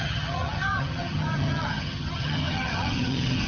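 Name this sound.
car engine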